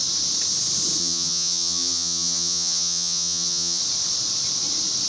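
Chorus of Brood X 17-year periodical cicadas, many calling at once: a continuous, steady, high-pitched buzzing drone.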